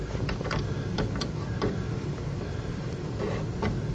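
Irregular light clicks and taps from hands and the phone working around the table saw's blade-raising gears and shaft: about six sharp ones in the first two seconds, then two fainter ones near the end.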